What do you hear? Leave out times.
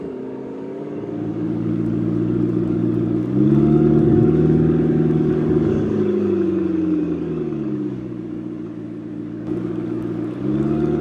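McLaren 650S twin-turbo V8 running through an aftermarket Fi valved catback exhaust with catless downpipes.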